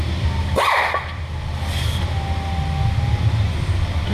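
A single sharp metallic clunk about a second in as the one-piece aluminum driveshaft's slip yoke is pushed onto the transmission output shaft splines, over a steady low hum.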